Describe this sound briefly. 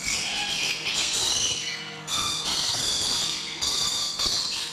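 Lorikeets screeching, a string of harsh squawks one after another with short gaps between them, close to the microphone.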